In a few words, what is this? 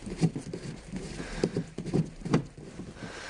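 screwdriver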